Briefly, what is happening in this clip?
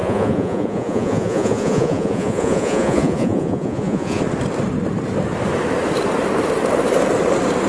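Skateboard wheels rolling over rough street asphalt, a steady rumble, with wind on the microphone.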